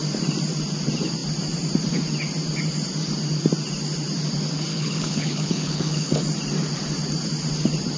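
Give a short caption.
A steady chorus of insects calling.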